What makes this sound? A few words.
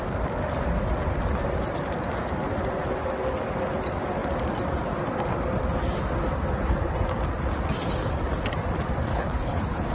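outdoor ambience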